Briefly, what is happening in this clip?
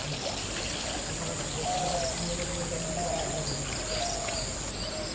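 Outdoor ambience: a steady high insect drone.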